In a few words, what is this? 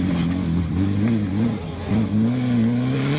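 rally car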